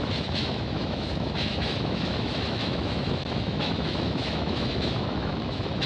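Express train running across a steel truss bridge, heard at an open coach window: loud, steady wind buffeting the microphone over the train's running noise.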